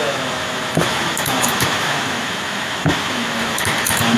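Scattered clicks of a computer mouse and keyboard, with two sharper clicks about one and three seconds in and lighter ticks between them and near the end.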